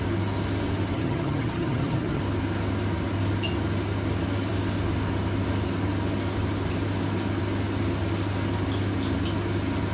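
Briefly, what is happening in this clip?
Pan of pork and onion gravy simmering at a low boil under a steady low hum.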